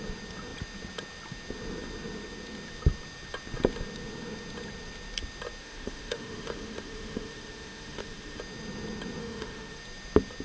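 Underwater ambience on a coral reef recorded through a camera housing: a steady low rush with scattered sharp clicks, three of them louder, about 2.5, 3.5 and 10.1 seconds in.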